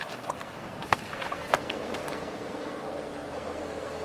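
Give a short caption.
Wind on the microphone and choppy water lapping at the bank.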